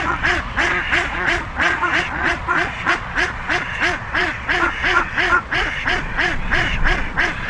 Avenue Alexandre de Lavergne, Merville-Franceville-Plage, France - Ducks
Ducks at Merville-Franceville-Plage, Zoom H6